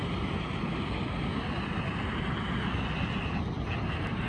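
Shortwave radio static from a Grundig Eton G2's speaker tuned to 6.115 MHz: a steady rushing hiss with a faint steady tone in it, the broadcast signal buried in noise.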